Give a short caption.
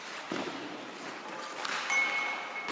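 Ice skate blades scraping and carving across rink ice in repeated swishes, with several sharp knocks from pucks or sticks.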